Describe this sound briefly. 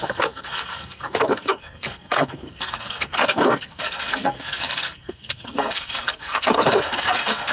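Dishes, pots and pans knocking and clattering as they are washed and stacked at a sink, in sped-up footage: an irregular run of short clinks and knocks.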